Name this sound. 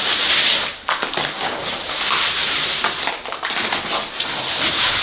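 broom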